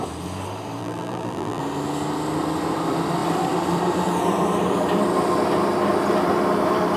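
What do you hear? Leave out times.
Diesel engine of a logging cable yarder working under load, its revs rising and falling several times, with a few sharp knocks.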